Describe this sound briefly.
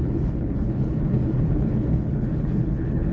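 Airbus A330 jet engines heard from inside the cabin while the airliner climbs after takeoff.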